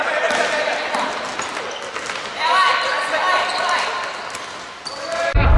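A futsal ball being kicked and bounced on a hardwood gym floor, heard as scattered sharp thuds, mixed with players' voices calling out across the large hall. Near the end the sound cuts abruptly to a loud low rumble.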